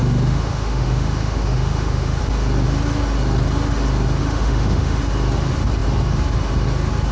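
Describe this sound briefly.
Engine of a homemade mini excavator running and driving its hydraulics, its steady note shifting several times as the boom, arm and bucket are worked.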